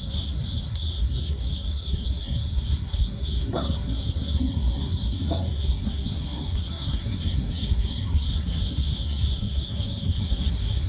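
Insects chirping at night in a steady, high, pulsing chorus of about four pulses a second, over a low rumble.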